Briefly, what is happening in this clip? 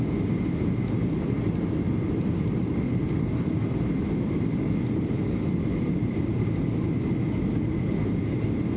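Steady cabin noise inside a Boeing 737-800 on approach with its flaps extended: the loud rumble of its CFM56 engines and the air rushing over the fuselage, with a faint steady high whine above it.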